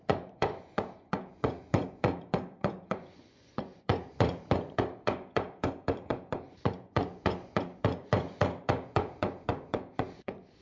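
Wooden chisel handle being struck again and again with a mallet, driving the chisel into a pine board to chop away waste wood, about three sharp knocks a second. There is a short pause a little over two and a half seconds in, then the strikes resume.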